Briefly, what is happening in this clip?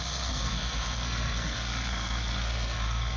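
Zetor tractor's six-cylinder turbo diesel engine running under way, heard from the bonnet.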